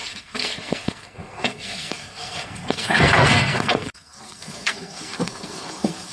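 Scattered sharp clicks from a wood-ember fire under a sac griddle, with a brief rushing noise about two and a half seconds in that stops abruptly. After that, light knocks of a long wooden rolling pin rolling yufka dough on a wooden board.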